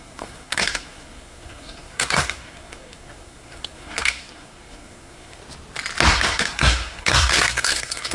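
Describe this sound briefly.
A hand saw cutting into a tree trunk in quick, even strokes.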